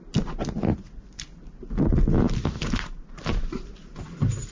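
Irregular rustling and crinkling handling noise, loudest in the middle, as a cable bundle is picked up and moved.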